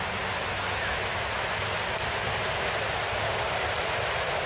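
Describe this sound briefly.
Scattered sharp thuds, about ten over the span, of a football being struck and caught during goalkeeper drills on artificial turf, over a steady background hiss.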